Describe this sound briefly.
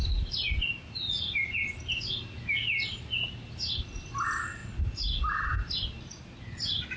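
Birds singing in light wind.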